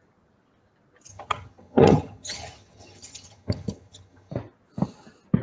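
A man drinking from a drinks can: a sharp knock about two seconds in, then scattered short breaths, mouth noises and small handling sounds.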